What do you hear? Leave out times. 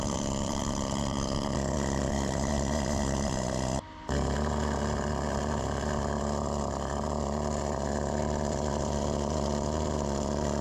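Pneumatic air hammer with a pointed chisel bit hammering rapidly against rusted steel armour, chipping out the rust that has seized the driver's vision block in its housing. It runs almost continuously.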